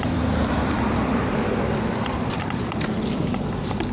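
A steady low mechanical hum, with a few light clicks toward the end.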